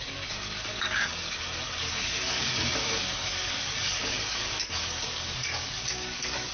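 Chopped tomatoes sizzling in hot oil with browned onions in a kadhai, stirred with a metal ladle that clicks and scrapes against the pan several times. The sizzle is steady throughout and grows louder about one and a half seconds in.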